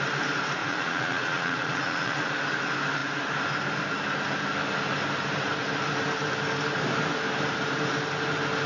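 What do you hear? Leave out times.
Automatic glass bottle washing machine and its bottle conveyors running steadily: a continuous machine noise with a few steady tones.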